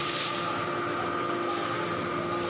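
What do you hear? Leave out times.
Hydraulic metal-chip briquetting press running: a steady hum from its hydraulic power unit.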